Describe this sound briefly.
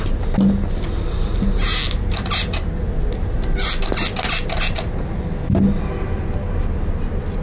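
Hand-crafting noises at a work surface: light scratching and rustling of burlap and cardboard being handled.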